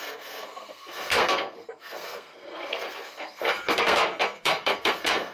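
Small combat robots knocking and clattering against each other and the arena: one sharp knock just under one and a half seconds in, then a quick run of knocks about four seconds in, over a steady background hiss.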